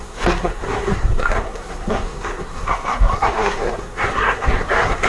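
Borzoi panting as it noses and paws at a futon comforter, with the fabric rustling in short irregular strokes; the breathing is plainest from about halfway through.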